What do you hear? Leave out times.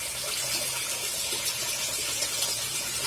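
Water running steadily from a tap onto a wet stone floor.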